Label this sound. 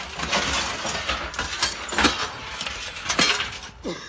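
scrap metal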